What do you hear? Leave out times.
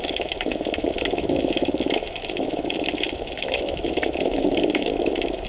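Underwater ambience under a pier, recorded through a GoPro housing.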